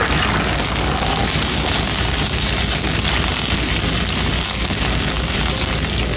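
Sweet-and-sour sauce sizzling and bubbling in a wok while it is stirred with a silicone spatula, coming back up to a boil. A steady sizzle with many small crackles.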